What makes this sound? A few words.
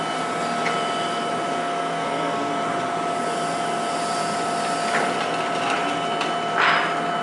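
machine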